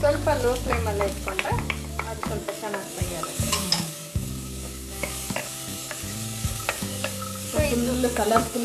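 Chopped vegetables being stirred in hot oil in a pan: a spatula scrapes and knocks against the pan again and again over the sizzle of frying.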